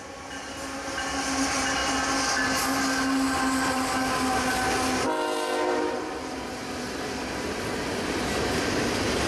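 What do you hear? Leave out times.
Freight locomotive's multi-chime air horn sounding four blasts, long, long, short, long, the grade-crossing signal, as the train comes up and passes. Between and after the blasts the locomotive and a string of boxcars and tank cars roll by with a steady rumble and wheel clatter on the rails.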